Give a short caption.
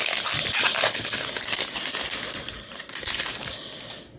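Foil wrapper of a 2021 WNBA Prizm trading-card pack being crinkled and torn open by hand.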